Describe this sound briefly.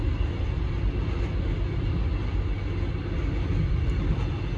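Steady rumbling running noise of a moving passenger train.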